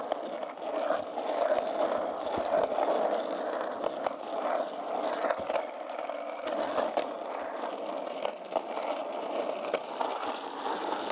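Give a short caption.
Skateboard wheels rolling on a concrete sidewalk: a steady rolling rumble flecked with small clicks.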